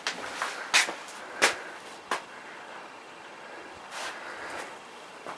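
Four light footsteps at walking pace, about two-thirds of a second apart, then a faint rustle a little after three and a half seconds in.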